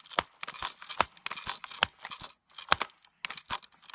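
BARRA Sportsman 900 multi-pump air rifle being pumped repeatedly, about one stroke a second: sharp plastic-and-metal clacks of the pump lever with a rushing hiss of air between them as each stroke charges the air chamber.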